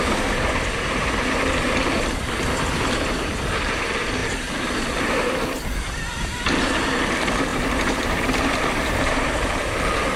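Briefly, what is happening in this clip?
Mountain bike rolling fast down a loose gravel trail: tyres crunching over dirt and stones mixed with wind rushing over the camera microphone.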